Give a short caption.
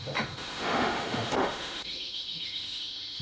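A quick run of short household handling sounds, cut one after another.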